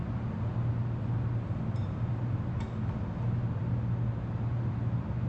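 Steady low machine hum, like a motor or fan running, with two light metallic clinks a little under a second apart near the middle.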